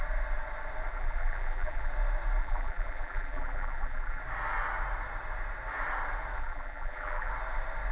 Utena, Lithuania, temporary fence
at the construction of new supermarket. the teritory surrounded by temporary metalic fence, so, after some time, this sound will disappear in reality. contact microphones on two different segment of fence creates interesting and horrifying effect